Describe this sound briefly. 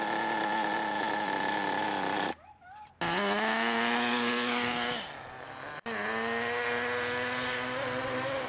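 Small two-stroke nitro glow engine of an RC buggy running and revving, its high, buzzy pitch climbing and falling in repeated runs with a few short breaks.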